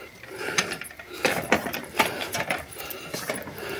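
Metal prayer wheels turning on their spindles, giving a run of irregular mechanical clicks and knocks, busiest in the first half.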